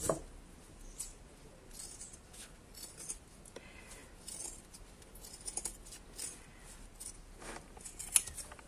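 Tailor's shears snipping through cloth: quiet, irregular cuts, with one sharper click about eight seconds in.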